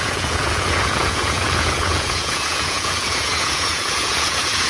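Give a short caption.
Ocean surf washing and breaking.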